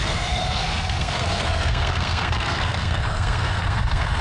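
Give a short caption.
Wind buffeting the microphone, with the whine of a small electric RC plane's motor and propeller rising and falling in pitch as it taxis.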